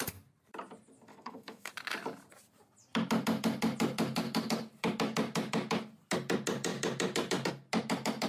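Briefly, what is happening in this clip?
Hammer strikes on pallet wood: scattered knocks.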